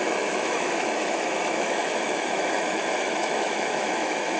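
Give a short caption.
Steady hiss of a small gas torch flame.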